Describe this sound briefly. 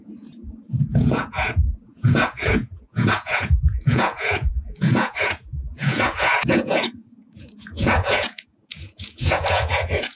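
A chef's knife cutting on a wooden cutting board in a long series of short, crisp, crunching strokes.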